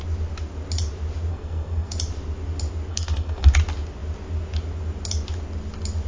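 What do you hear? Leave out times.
Scattered keystrokes and clicks on a computer keyboard at an irregular pace, a few of them louder, over a steady low hum.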